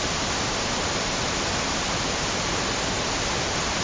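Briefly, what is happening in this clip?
Television static: a steady, even hiss of white noise, heaviest in the high treble.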